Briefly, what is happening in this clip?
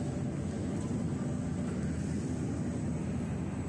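An exhibit's sound system playing a loud, steady low rumbling drone, with a faint steady high whine above it.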